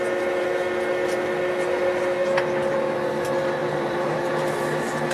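Steady cabin hum inside an Airbus A321neo airliner on the ground, with a few steady tones in it. A bit after halfway there is a faint click, and then a low hum starts coming and going in even pulses.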